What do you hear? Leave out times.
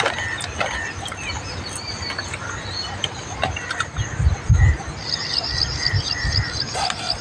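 Soft clicks and wet smacking of two people eating slices of ripe snap melon.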